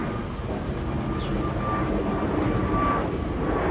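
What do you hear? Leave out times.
Airbus A320neo jet airliner passing overhead.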